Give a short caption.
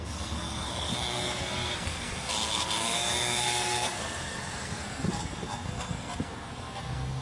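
City traffic heard from inside a moving taxi: a steady low engine and road hum.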